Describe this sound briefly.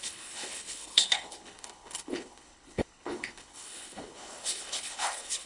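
Irregular light clinks and taps of a painting brush against ceramic ink and colour dishes, with soft brushing and rustling of the brush on paper.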